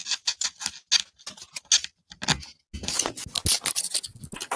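Handling noise close to the microphone: a rapid, irregular run of small clicks, taps and rustles, in two busy stretches with a short pause between them, from earbuds being fitted to stop an echoing double audio feed.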